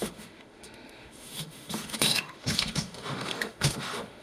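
Sharp clicks and knocks of a knife slicing crunchy raw pink sea cucumber on a cutting board, coming thickest about two to three seconds in.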